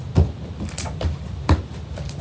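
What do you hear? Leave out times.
Glitter slime being squished and pressed by hand, giving irregular sticky clicks and pops with a few soft thumps.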